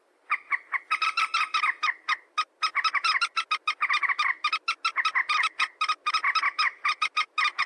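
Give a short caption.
Common moorhen calling.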